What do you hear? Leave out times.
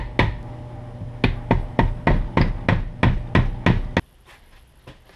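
A hammer tapping a punch on an old electric winch motor.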